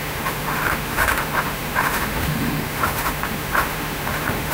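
A pen writing by hand on paper: faint, irregular scratching strokes.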